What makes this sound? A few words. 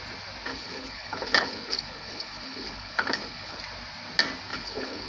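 stirring spoon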